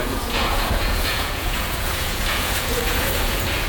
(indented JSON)
{
  "title": "vancouver, davie street, roundhouse community centre",
  "description": "watersounds in the restroom, footsteps and door, in the hallway of the building\nsoundmap international\nsocial ambiences/ listen to the people - in & outdoor nearfield recordings",
  "latitude": "49.27",
  "longitude": "-123.12",
  "altitude": "2",
  "timezone": "GMT+1"
}